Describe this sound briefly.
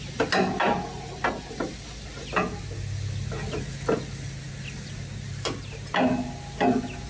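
Irregular metal clinks, clicks and knocks of hand tools and steering-rod parts being handled and fitted to the front steering linkage of a riding mower.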